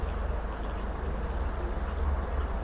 Ein Tag an meinem Fenster - 2020-03-25
Baden-Württemberg, Deutschland